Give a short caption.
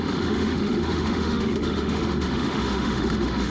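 Bumoto Regnum motorcycle being ridden.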